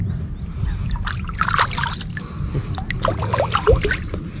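Water splashing and dripping, a run of many short splashes and drips, as a fishing line with a small tilapia on it is hauled in out of the lake.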